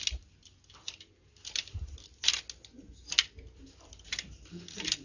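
Clear plastic clothes hangers clicking and scraping against each other and the rail as garments are pushed along a tightly packed rack, a string of irregular sharp clicks with a couple of duller knocks.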